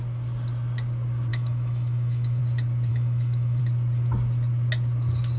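Light clicks and ticks, about two a second, of a hex screwdriver working M3 cap screws into a carbon-fibre quadcopter frame, over a steady low hum.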